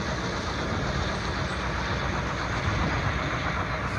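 Distant diesel locomotive engine running with a steady, low drone as the train approaches.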